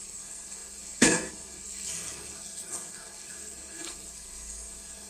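Kitchen clatter of metal utensils and dishes: one loud sharp knock with a brief ring about a second in, a few light taps, and a softer knock near the end, over a faint steady hum.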